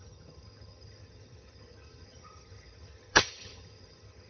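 A single air rifle shot about three and a half seconds in: one sharp crack with a short tail.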